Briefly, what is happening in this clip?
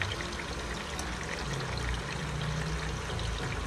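Chicken breast pieces frying in shallow oil in a nonstick pan, sizzling steadily.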